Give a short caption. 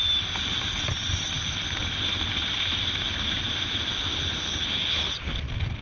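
Wind rushing over the microphone during a descent under an open parachute canopy.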